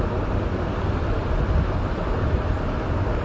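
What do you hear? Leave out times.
Wind buffeting the microphone with a fluctuating rumble, over a steady splashing hiss of water churned by pond aerators.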